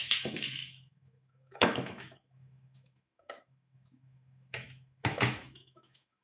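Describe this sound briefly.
Scattered clicks, knocks and clatters of pliers and metal parts as wires are worked inside an open amplifier chassis.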